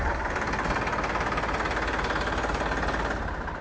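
New Holland 3230 NX tractor's three-cylinder diesel engine running with the rear PTO engaged and spinning, with the gearbox in neutral; a steady diesel clatter that dies down in the last second.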